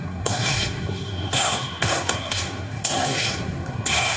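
A metal spatula stirring and scraping chopped okra as it fries in a metal kadai, in repeated strokes about once a second, over a steady low hum.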